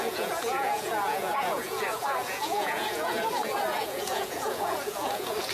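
A group of people chatting, several overlapping conversations too indistinct to make out, with a laugh near the end.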